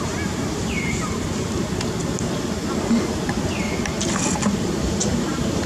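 Outdoor ambience: a steady low rumble, with two faint short chirps, about a second in and about four seconds in, and a few soft clicks.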